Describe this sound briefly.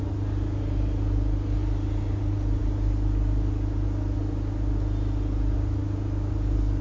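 Steady low mechanical hum that holds a constant pitch and level.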